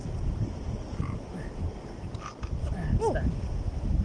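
Low wind rumble on the microphone, with a short falling call about three seconds in.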